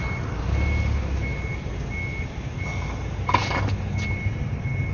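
A vehicle's reversing alarm beeping steadily, about once every three-quarters of a second, over a low engine rumble. A single sharp clank about three and a half seconds in.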